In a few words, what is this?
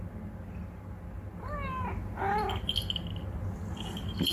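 cat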